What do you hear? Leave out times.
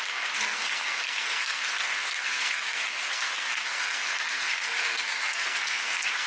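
A congregation applauding: steady, dense clapping by many hands that keeps up without a break.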